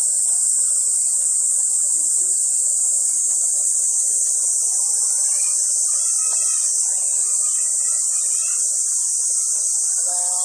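Steady, high-pitched insect chorus in the enclosure's outdoor surroundings, with faint distant voices now and then.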